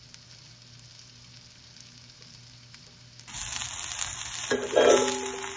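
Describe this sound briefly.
Beef burger patty frying in butter in a cast-iron skillet, a loud spitting sizzle.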